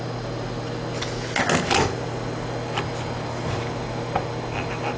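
Three sharp clicks of tools and phone parts being handled on the repair bench, about one and a half to two seconds in, the last the loudest, then a few faint ticks, over a steady low hum.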